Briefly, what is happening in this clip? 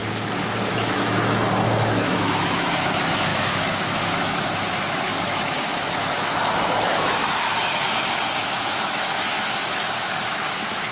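Steady rain and running storm water, with cars passing on the wet road.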